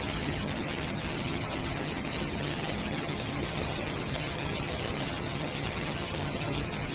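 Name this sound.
waterfall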